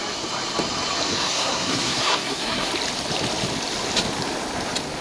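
Wind rushing over the microphone and choppy water splashing along the hull of a sailboat under way.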